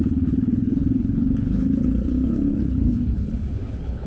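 Small motorcycle engine running loud and close, cutting in abruptly with a steady, fast firing rhythm that eases a little near the end.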